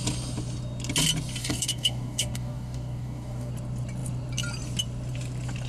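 A glass bottle being handled and drunk from, giving scattered sharp clinks and clicks, the loudest about half a second in. Under them is the steady low hum of a car idling, heard from inside the cabin.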